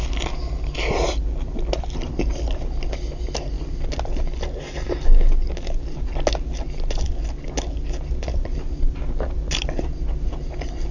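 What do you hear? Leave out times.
Close-miked biting and chewing of a McDonald's crispy chicken sandwich on a sesame-seed bun, with many small crunches from the breaded patty and lettuce.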